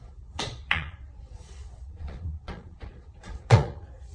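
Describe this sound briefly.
Pool balls being played on a home pool table: a series of sharp knocks and clacks of the cue striking, balls hitting each other and the cushions and dropping into pockets.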